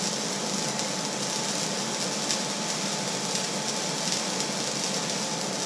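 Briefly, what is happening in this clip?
Hot frying pan on an electric hob hissing and sizzling with the occasional tiny crackle as steam pours off it, the hiss slowly dying down. A steady hum runs underneath.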